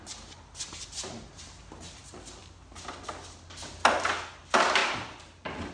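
Shuffling and handling noise as a race car's detached front-end body panel is carried off, with two loud scrapes near the end, the second lasting about half a second.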